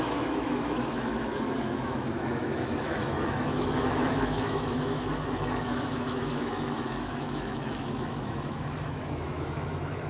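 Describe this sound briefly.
A field of asphalt modified race cars with V8 engines running around the oval together. The engine noise is loud and steady, swelling and fading as the pack goes by.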